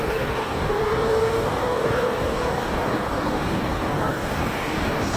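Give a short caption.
Electric go-kart motor whining from onboard while racing, its pitch rising and dipping with speed through the corners, over the steady rumble and rattle of the kart running on the track.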